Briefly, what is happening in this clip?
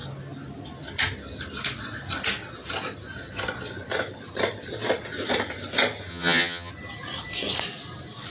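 Dressmaking shears snipping through embroidered lace in irregular cuts.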